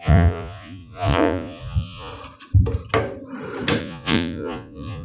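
A series of knocks and clicks, about six in all, as hands handle a compact inverter welding machine's casing and front-panel controls.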